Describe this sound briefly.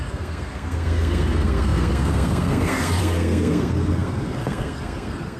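Road traffic on a busy multi-lane city road heard from a moving vehicle: a steady mix of engine and tyre noise.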